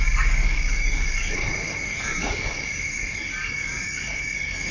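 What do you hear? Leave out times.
Insects in a steady high-pitched chorus.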